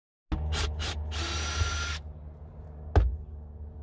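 Cordless DeWalt drill-driver backing out the subwoofer's mounting screws: two short spins, then a steady high whine for about a second. A single sharp knock follows, all over a low steady hum.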